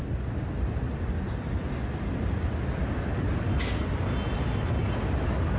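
Steady low rumbling noise of wind buffeting a phone's microphone outdoors, with one sharp click about three and a half seconds in.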